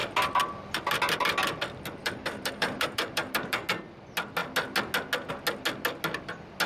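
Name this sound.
metal tapping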